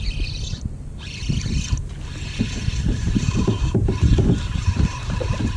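Spinning reel whirring in spurts as a hooked fish is reeled in, the whir stopping briefly about a second, two seconds and four seconds in. Wind gusts on the microphone.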